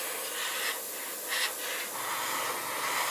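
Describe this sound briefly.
Small airbrush compressor running with a steady hum.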